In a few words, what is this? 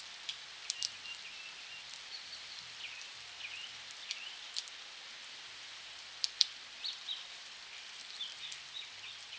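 rain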